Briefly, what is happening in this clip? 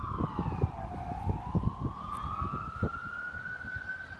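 A siren wailing: its pitch climbs slowly.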